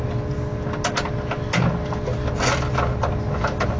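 A few short, light clicks and taps of hand tools and bolts being handled in a car's engine bay during fan-shroud removal, over a steady low mechanical hum.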